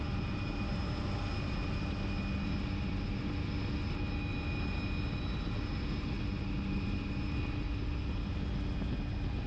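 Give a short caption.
Helicopter's engine and rotors running steadily: a loud, even low rumble with several steady high-pitched whines over it, unchanged throughout.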